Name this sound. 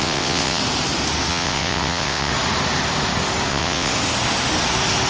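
traffic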